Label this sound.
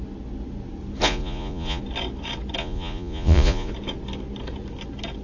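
plastic parts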